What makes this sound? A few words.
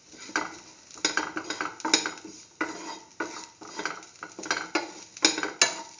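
spatula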